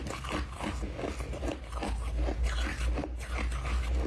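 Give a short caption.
Hard ice being crunched and chewed between the teeth, close to the microphone.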